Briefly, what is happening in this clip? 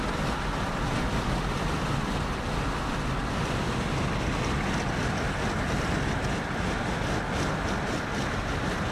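Steady road noise of a car driving at speed, heard from inside the cabin.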